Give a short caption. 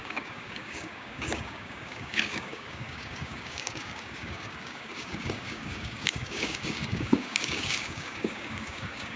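Cardboard box and plastic wrapping handled by hand: irregular rustling, crinkling and taps.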